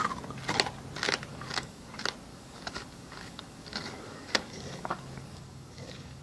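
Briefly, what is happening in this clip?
Staged crunching eating sounds mixed with a metal spoon scraping and clicking against a ceramic plate through a wet grey paste.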